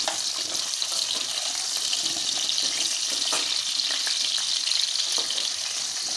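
Whole amla (Indian gooseberries) frying in mustard oil in a metal kadhai on a low flame: a steady sizzle, with a few light clicks of a perforated metal spoon as they are stirred.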